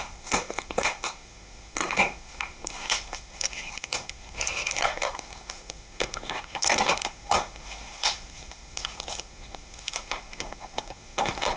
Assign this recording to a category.
Sound effects > Objects / House appliances